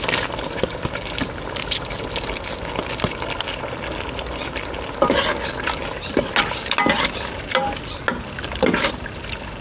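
Metal ladle stirring fish through a thick sauce in a metal pot, with irregular clinks and scrapes of the ladle against the pot.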